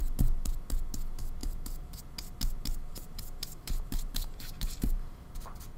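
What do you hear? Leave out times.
A flat paintbrush scratching and dabbing acrylic paint onto paper and mixing it on a paper palette: a quick, uneven run of short bristle strokes that swells and fades.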